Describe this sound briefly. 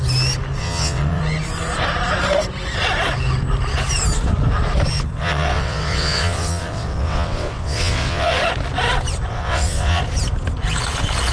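Radio-controlled rock crawler's electric motor and gears whining in short rises and falls as it is throttled over rocks.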